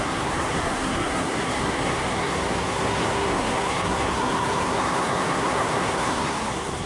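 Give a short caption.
Ocean surf: a steady rush of breaking waves and whitewater that slowly swells and eases, with wind.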